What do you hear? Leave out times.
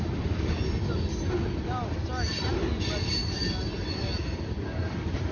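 Loaded and empty freight cars of a long freight train rolling past close by: a steady rumble of steel wheels on rail, with brief squeals from the wheels now and then.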